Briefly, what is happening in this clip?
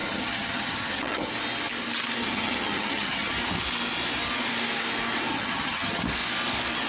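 Shark upright vacuum cleaner running steadily with a hum, pushed back and forth over carpet. The rush swells louder for a couple of stretches, and a few sharp knocks come through.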